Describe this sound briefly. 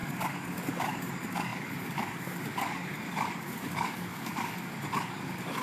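A horse cantering on grass.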